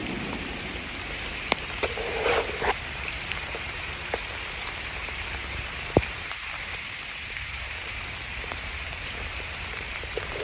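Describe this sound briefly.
Gentle rain falling in a forest: a steady patter with scattered drops ticking close by.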